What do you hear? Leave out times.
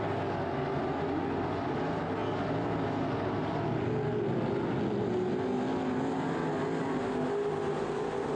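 A pack of IMCA Sport Mod dirt-track race cars running laps together, several engines at speed overlapping in a steady, unbroken drone.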